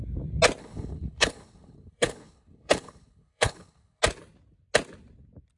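Seven semi-automatic shots from a 10-inch-barrel AR-15 pistol firing steel-cased .223 ammunition, fired at an even pace about two-thirds of a second apart.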